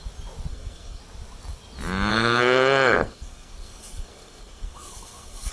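A cow moos once, a single call of a little over a second starting about one and a half seconds in, rising in pitch as it gets louder and then stopping abruptly.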